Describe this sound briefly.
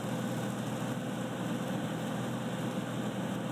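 Steady drone of a light airplane's engine and propeller heard inside the cabin, holding an even note without changes in power.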